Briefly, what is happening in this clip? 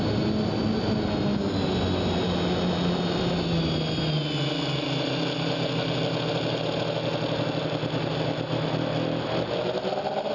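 Electric motors and propellers of an FPV quadcopter heard from its onboard camera: a steady whine whose pitch rises and falls again and again as the throttle changes.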